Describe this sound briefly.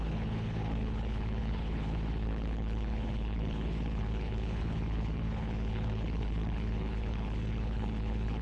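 A small motorboat's engine runs loud and steady, holding an even speed as the boat cruises along.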